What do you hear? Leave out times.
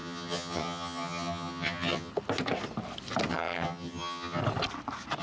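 Handling noise from gloved hands working a trailer wiring harness and its plastic connectors: scattered clicks and taps.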